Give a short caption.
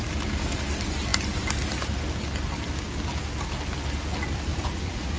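Bluegill fillets sizzling in oil in a small metal pot over a camp stove, a steady hiss. A few sharp clicks of metal tongs against the pot.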